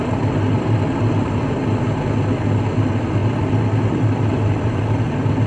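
Glass electric kettle heating water, a steady rumble and hiss as small bubbles rise from its heating base, not yet at a full boil.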